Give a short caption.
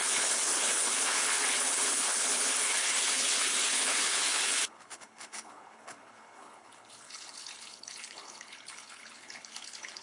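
Makgeolli brewery production noise.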